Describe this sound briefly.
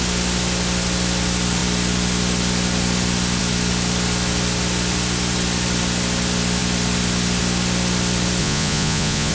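Steady electrical hum of several low tones under a constant hiss, unchanging throughout.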